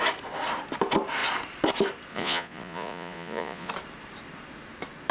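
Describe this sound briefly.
A utensil scraping and tapping the last yogurt out of a paper yogurt carton into a glass bowl.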